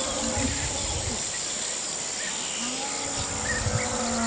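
Steady high-pitched drone of insects, with a faint, long, low pitched tone from about three seconds in.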